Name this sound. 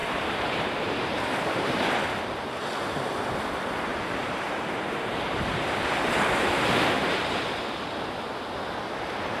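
sea waves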